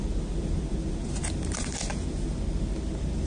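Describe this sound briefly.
Hard plastic trading-card holder being handled, giving a few sharp clicks and taps.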